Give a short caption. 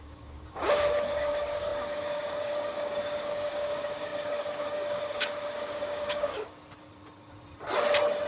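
Metal lathe cutting an aluminium pulley blank. Between cuts the lathe runs with a faint steady hum and light clicks.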